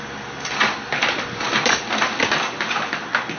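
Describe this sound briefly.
Electrolux Ultralux vacuum cleaner's repaired cord reel rewinding the power cord, guided by hand: scattered light clicks and knocks as the cord drags over the wooden floor and winds into the machine.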